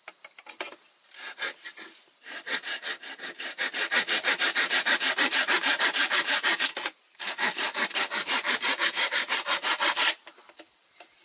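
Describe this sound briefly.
Hand saw cutting bamboo in fast back-and-forth strokes.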